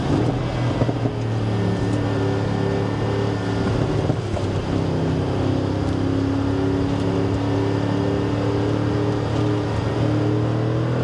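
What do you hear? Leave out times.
2018 Audi S6's twin-turbo V8 heard from inside the cabin, running under light throttle on a winding road.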